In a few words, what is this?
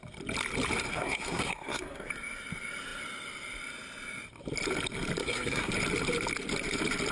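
scuba regulator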